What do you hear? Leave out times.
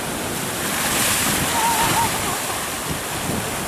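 Ocean surf washing onto a beach, with wind buffeting the microphone.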